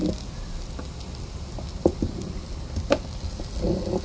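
Frying in a pot with a faint steady sizzle, as vegetables are scraped off a bowl with a wooden spatula and tumble into the pot. Two sharp knocks of the spatula come about two and three seconds in.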